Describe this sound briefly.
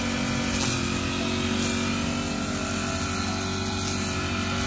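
Small engine of a motor grass cutter running steadily with the throttle open, holding about the same speed throughout.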